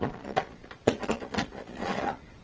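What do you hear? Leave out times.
Small stainless steel tools being handled in the tray of a plastic tool-box-style kit: a run of light clicks and taps.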